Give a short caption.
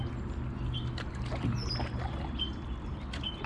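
Paddles stroking and dripping beside an Old Town Discovery 174 canoe gliding on calm water, with small knocks against the hull.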